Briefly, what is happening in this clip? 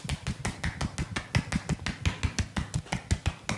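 Percussive massage tapping.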